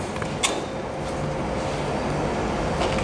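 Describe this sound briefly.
Steady hiss and hum from a cooktop heating a steaming stainless-steel stockpot of beef-bone broth. A few sharp metal clinks come as steel tongs knock against the pot while beef bones are lowered in.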